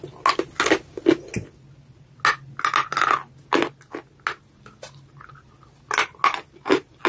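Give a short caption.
A dry white chalky clay being bitten and chewed close to the microphone.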